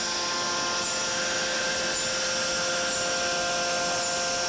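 Electric-resistance forging machine with its hydraulic press running steadily: a loud hiss with a steady multi-tone whine, and a short high chirp repeating about once a second.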